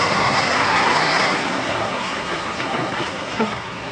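Narrow-gauge diesel locomotive's engine running loudly as it hauls a coach past, the engine noise dropping away about one and a half seconds in. Softer running and a few clicks from the wheels follow.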